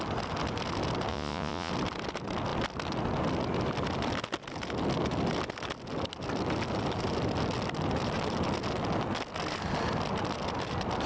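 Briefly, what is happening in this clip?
Wind rushing over the microphone of a camera on a moving bicycle, with the hiss of tyres on wet pavement; the noise is steady with frequent brief dips.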